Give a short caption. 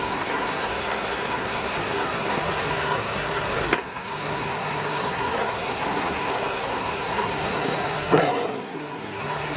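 Can conveyor line running steadily: its drive motor hums under a dense clatter of empty aluminium cans riding the chain. A few brief knocks break in along the way.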